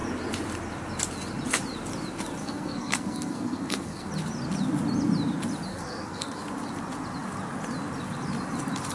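Small birds chirping over a steady low outdoor rumble, with scattered sharp clicks.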